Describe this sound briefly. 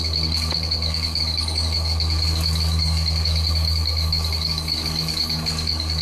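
Rainforest insects trilling in one steady, high-pitched pulsing drone, with a low, rhythmically pulsing call underneath, typical of frogs.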